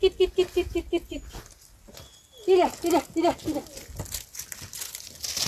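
A puppy whimpering in quick, repeated short yelps, then a few falling whines about two and a half seconds in. Footsteps crunch on loose stony ground near the end.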